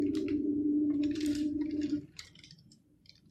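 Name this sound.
book pages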